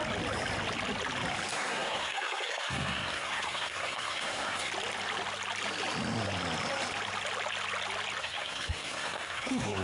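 Relaxation-sounds recording of a babbling stream, water trickling steadily.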